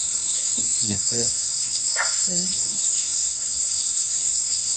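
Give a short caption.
Insects chirring in a steady high-pitched drone, with a few faint short sounds beneath.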